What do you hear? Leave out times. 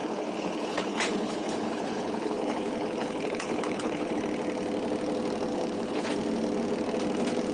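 Samsung top-loading washing machine's motor spinning the drum on its spin cycle: a steady mechanical hum with an even tone.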